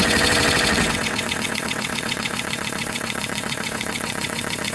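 Five-cylinder Rudy Kouhoupt Radial 5 model engine running on compressed air, a rapid, even chatter of exhaust puffs. About a second in the air is turned down and it runs on more quietly, on very little air pressure.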